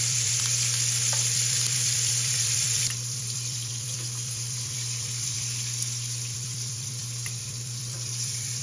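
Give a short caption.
Octopus sizzling as it fries in butter in a pan, with a few sharp clicks of metal tongs against the pan.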